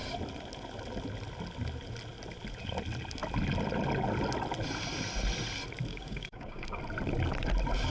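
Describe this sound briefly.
Scuba diver breathing through a regulator, heard through a waterproof camera housing.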